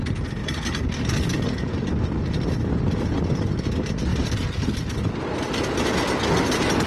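Four-wheel drive travelling over a bumpy dirt track: a steady rumble of tyres and suspension with many small knocks and rattles, stopping abruptly near the end.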